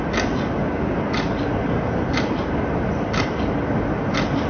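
Quartz wall clock ticking once a second, five ticks, each a sharp click with a fainter second click just after it, over a low steady hiss.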